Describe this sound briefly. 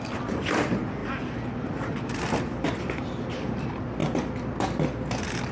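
Outdoor football practice field ambience.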